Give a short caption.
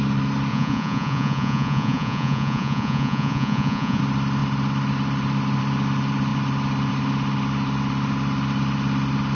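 A sailboat's auxiliary engine running at a steady speed: a constant low drone that does not change in pitch or loudness.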